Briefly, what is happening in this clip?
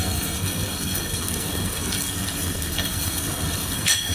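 Oil sizzling steadily under a flour-coated pomfret shallow-frying on a flat iron tawa.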